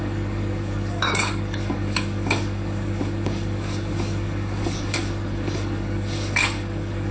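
A steel mixing bowl clinking and knocking about five times as flour, semolina and milk are mixed by hand in it, the loudest knock near the end, over a steady low hum.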